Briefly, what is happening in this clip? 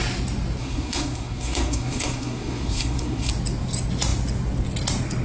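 Grooming scissors snipping the fur under a cat's chin.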